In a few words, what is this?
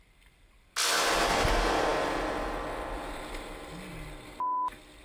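water splash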